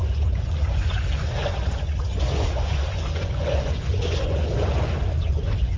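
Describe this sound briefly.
African bush elephants drinking at a waterhole: water trickling and splashing as trunks draw it up and pour it into their mouths.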